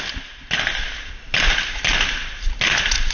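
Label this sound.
shotgun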